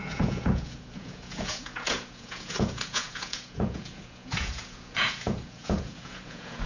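Plastic cling wrap crinkling and crackling in irregular bursts as it is stretched and pressed over a baking dish, with a few dull knocks of handling on the counter, the heaviest near the end.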